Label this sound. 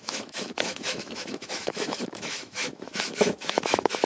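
emery cloth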